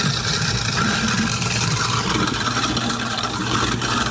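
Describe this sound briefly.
Kitchen sink garbage disposal running with the tap on, grinding squeezed lemon halves.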